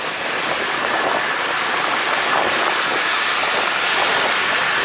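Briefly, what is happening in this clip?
Street traffic noise and wind rush heard from a moving motor scooter in dense motorbike traffic.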